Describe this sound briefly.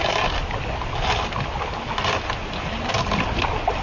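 Water lapping steadily in the background.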